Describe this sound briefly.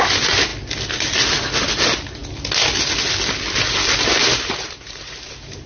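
Plastic packaging crinkling and rustling as a wrapped box is handled and slid out of a clear plastic bag.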